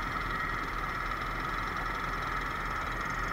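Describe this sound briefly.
Boom truck running steadily while its boom holds a utility pole, a steady engine drone with a high hydraulic whine over it.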